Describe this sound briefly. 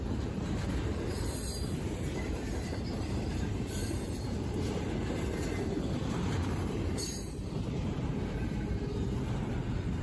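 CSX intermodal freight train's container and trailer cars rolling past close by: a steady, loud rumble of steel wheels on rail.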